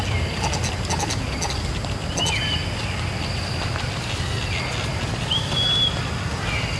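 Several short, high chirping animal calls over a low steady rumble of outdoor background noise, with a few faint clicks about a second in.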